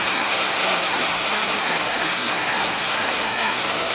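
Steady rush of fast-flowing muddy floodwater surging down a street around submerged cars.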